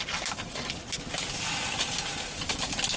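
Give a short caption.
Pots, dishes and utensils clinking and scraping in irregular bursts of sharp knocks and rattles.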